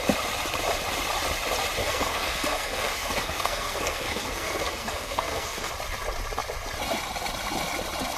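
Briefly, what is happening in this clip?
Steady sloshing and splashing of water and mud as a pair of bullocks wade through a flooded paddy field, dragging a levelling board behind them.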